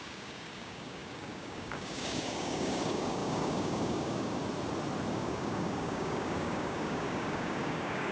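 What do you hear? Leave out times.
High-tide ocean surf breaking and washing up a sandy beach as a steady rushing noise.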